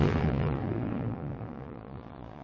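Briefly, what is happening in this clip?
Jet engine noise of a Sukhoi Su-30MKI fighter climbing overhead.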